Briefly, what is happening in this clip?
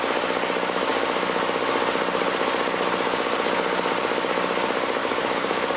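Diesel tractor engines running hard with a steady clatter.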